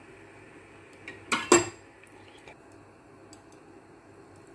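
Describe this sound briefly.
A utensil knocking against a cooking pot of soup.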